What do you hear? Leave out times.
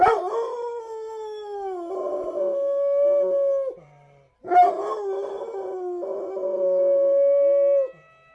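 A dog howling.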